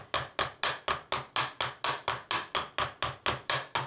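Nylon hammer tapping a stainless steel wire mesh rack against the edge of a steel bench block, about four quick, even blows a second, bending the mesh into a right angle. The blows stop at the very end.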